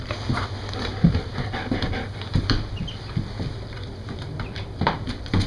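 Irregular soft taps and scuffs of a duckling's webbed feet and a dog's paws moving on a wooden floor, with a few louder knocks about half a second in and near the end.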